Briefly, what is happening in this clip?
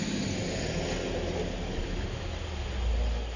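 A box truck passing on the road: a steady rumble of engine and tyre noise.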